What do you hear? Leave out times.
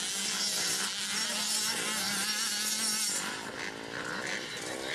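Motocross dirt bike engines revving hard, their pitch rising and falling over and over with the throttle and gear changes.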